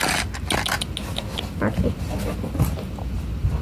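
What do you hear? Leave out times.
Cardboard subscription box and its fold-out insert being handled and set down.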